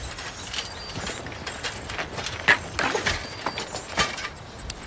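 Bicycles being wheeled and laid down on the ground: irregular clicks, knocks and rattles of bike frames and parts, with footsteps. The loudest knocks come a little before the middle and at the very end.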